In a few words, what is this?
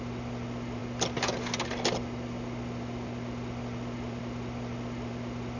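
hum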